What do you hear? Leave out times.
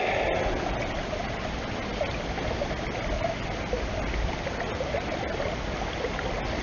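Shallow river water running faintly and steadily over a weedy bed.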